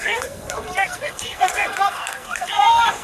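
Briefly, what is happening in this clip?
Several voices shouting across the field during play, overlapping and hard to make out, with frequent short clicks.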